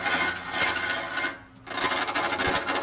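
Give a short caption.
A handheld turning tool cutting the outside of a spinning green-wood bowl blank on a wood lathe: a loud, continuous scraping cut over the lathe's steady hum.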